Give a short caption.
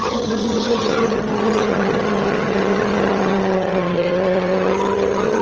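Off-road 4x4 engine running hard in soft sand, its pitch rising and falling with the throttle.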